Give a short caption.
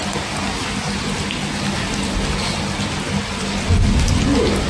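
Steady outdoor hiss.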